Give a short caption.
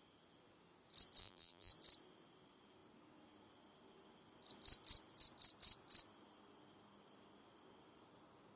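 Cricket chirping close up.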